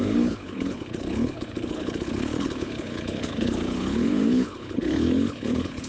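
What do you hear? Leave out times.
KTM dirt bike engine under way on rough trail, revving up and down in repeated bursts.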